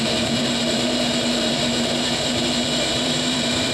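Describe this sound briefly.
A small electric motor, as in a jeweler's bench tool, running steadily with a hum.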